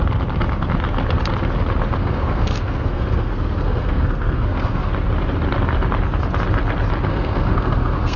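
Aerial fireworks going off: a dense, continuous crackle of many small reports over a low rumble, with a few sharper cracks and a louder bang near the end.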